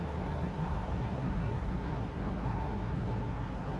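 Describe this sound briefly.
Steady rumble and hiss of machinery in a ferry's enclosed vehicle deck, with a faint high tone that comes and goes.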